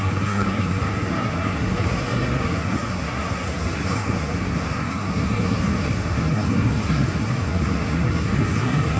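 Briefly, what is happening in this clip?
Steady diesel machinery drone with a constant low hum and a few held higher tones.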